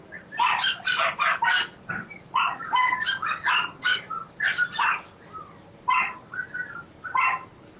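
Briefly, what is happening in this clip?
A dog yapping and whining in a rapid, irregular run of short, high-pitched barks.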